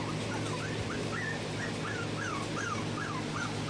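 Brussels Griffon puppy whimpering: a quick string of short, high, rising-and-falling whines, about three a second, starting about half a second in.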